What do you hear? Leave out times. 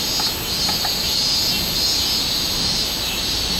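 Robust cicadas (minmin-zemi) singing in a dense chorus: a continuous high, pulsing buzz that swells and fades without a break.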